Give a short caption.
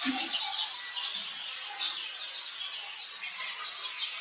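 Many small birds chirping continuously in a dense chorus of quick high notes.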